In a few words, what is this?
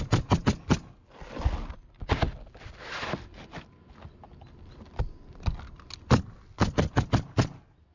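nailing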